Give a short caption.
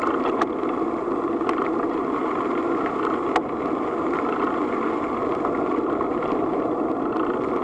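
Steady rushing noise of riding a bicycle along a gravel path: tyres rolling over the surface and wind on the microphone.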